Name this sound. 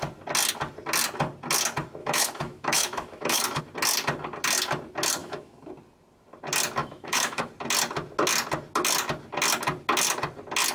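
ratchet spanner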